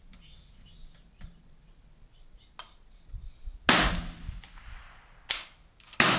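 Four gunshots, the first the loudest, then three more over the next three seconds, each followed by a short ringing echo. A few faint clicks come before them.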